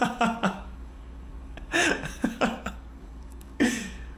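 A man laughing in quick, repeated bursts of 'ha' pulses: one run right at the start, another about two seconds in, and a shorter burst near the end.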